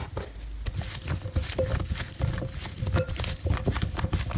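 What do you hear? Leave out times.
Raw burro banana fry strips, oiled, being tossed by hand in a glass bowl.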